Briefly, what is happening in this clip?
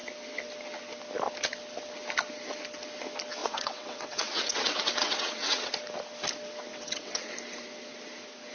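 A person eating close to the microphone: chewing with wet mouth clicks and sharp crunches of tortilla chips.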